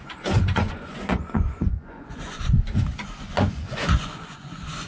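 Scattered knocks, clicks and rustling of someone moving about and handling things inside a small sailboat cabin, two knocks standing out about a second and a half and three seconds in, over a faint low steady hum.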